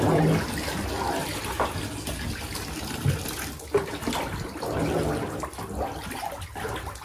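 Bath water swishing and splashing in a bathtub as a hand stirs it, mixing boiled water with cool tap water to bring the bath down to a warm temperature.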